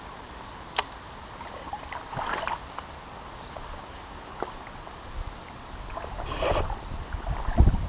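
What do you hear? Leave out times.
Shallow creek water sloshing and splashing in irregular surges, with low rumbling and a few knocks, from someone moving through the water at the edge of a rock bank.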